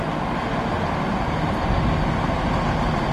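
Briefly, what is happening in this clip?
Steady motor-vehicle noise: an even rush with a faint low engine hum underneath.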